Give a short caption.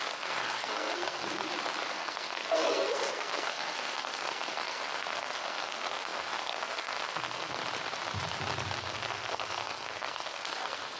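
Heavy rain pouring down steadily, an even hiss of drops on hard surfaces.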